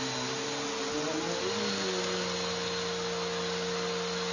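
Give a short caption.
Vacuum cleaner running on a shag rug, its motor hum wavering in pitch as it is worked over the pile.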